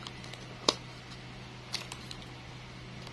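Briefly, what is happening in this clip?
Thin plastic bag crinkling in quiet, irregular little clicks and crackles as fingers pinch and fold a plastic leaf, over a faint steady hum.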